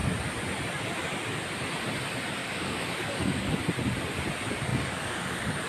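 A tall waterfall heard up close: a steady, loud rushing of falling water pounding onto rocks, with wind buffeting the phone's microphone.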